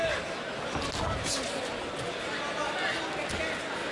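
Murmur of an arena boxing crowd with faint distant voices, and a sharp smack from the ring about a second in, followed by a few fainter knocks.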